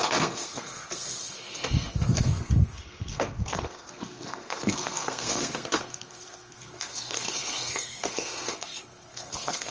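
Plastic blister-packed toys and a vinyl pouch handled on a wooden table: irregular taps, knocks and crinkles, with a few heavier bumps about one and a half seconds in.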